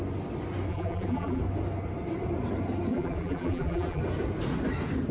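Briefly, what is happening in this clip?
Diesel railcar running on the track, heard from inside the cabin.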